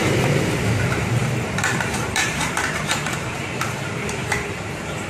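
A cluster of light, sharp clicks and taps, about ten of them, from small kitchen items being handled off to the side; they start about two seconds in and end just before the fifth second, over a steady background hiss.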